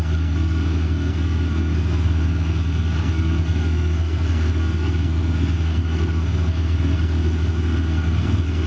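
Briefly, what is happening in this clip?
Van's RV-4 light aircraft's piston engine and propeller droning steadily in cruise flight, heard inside the closed cockpit.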